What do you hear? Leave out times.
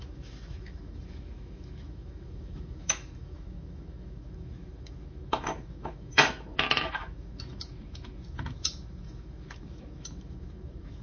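Scattered clicks, taps and knocks of a screwdriver, screws and metal and plastic parts handled on a workbench as a vintage jigsaw's cover is screwed back on and its metal base plate fitted.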